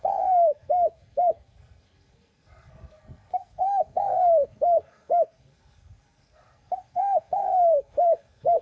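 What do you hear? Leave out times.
Spotted dove cooing.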